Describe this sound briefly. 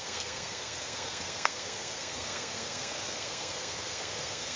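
Waterfall pouring steadily: an even rush of falling water.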